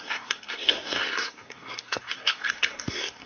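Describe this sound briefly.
Close-up chewing and lip-smacking from eating rice and meat by hand, a run of irregular wet clicks and smacks.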